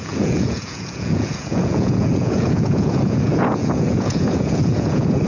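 Wind buffeting the action camera's microphone over the rumble of mountain bike tyres rolling fast on a dirt trail, with one sharper clack a little past halfway.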